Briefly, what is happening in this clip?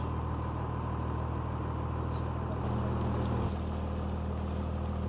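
Engine of the boat being ridden, running at a steady speed.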